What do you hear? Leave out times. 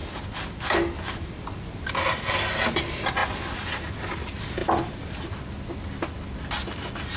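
Leather being handled, pressed and rubbed against a wooden board.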